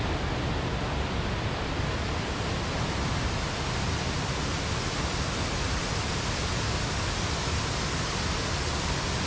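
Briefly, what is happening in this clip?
Waterfall.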